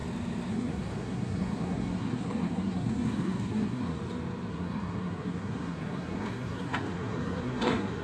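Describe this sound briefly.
Diesel engine of a Hidromek wheeled excavator running steadily as it digs, a constant low hum. About half a dozen sharp knocks break through it.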